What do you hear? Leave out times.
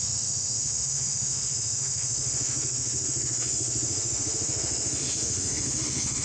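Steady high-pitched insect drone, with a motor vehicle's engine rumbling underneath.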